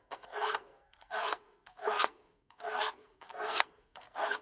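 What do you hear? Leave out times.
Steel file rasping across the teeth of a wood handsaw, sharpening it.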